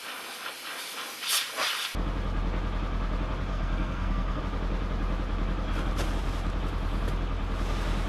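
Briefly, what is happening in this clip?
Garden hose spraying water onto a snow-covered UTV, a steady hiss.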